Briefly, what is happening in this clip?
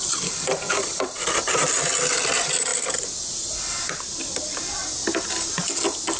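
Frost being scraped and chipped off the inside walls of a freezer with a utensil: a run of gritty scrapes and sharp clicks.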